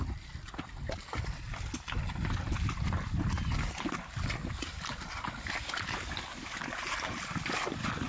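Horses' hooves splashing through shallow seawater at a walk, in quick, irregular splashes.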